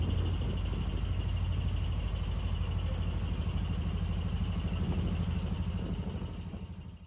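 Heavy truck's diesel engine running with a rapid, pulsing exhaust rumble that fades away near the end.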